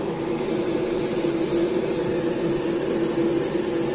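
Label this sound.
airbrush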